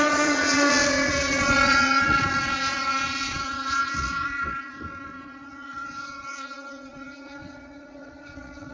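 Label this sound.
RC boat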